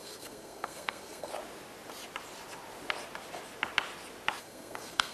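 Chalk writing on a chalkboard: faint, irregular taps and short scratches as lines and letters are drawn.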